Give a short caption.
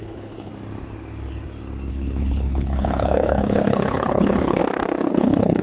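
Agusta A129 Mangusta attack helicopter flying an aerobatic display, its rotor and twin turbine engines running.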